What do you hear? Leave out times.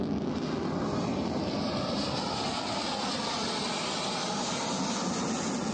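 Sukhoi Su-30MKM fighter's twin AL-31FP turbofans running loud and steady as the jet climbs and manoeuvres overhead. The noise seems to sweep up and down in pitch as the aircraft's distance and angle change.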